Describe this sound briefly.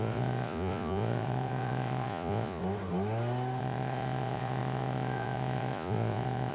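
ECHO PB-8010 backpack leaf blower's two-stroke engine at full throttle with a loud rush of air. The engine note drops briefly and climbs straight back up again and again, in quick clusters, as the throttle trigger is let off and squeezed.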